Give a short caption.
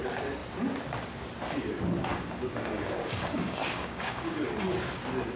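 Indistinct voices of several people talking in a large room, with scattered short sharp knocks and rustles of bodies moving on training mats.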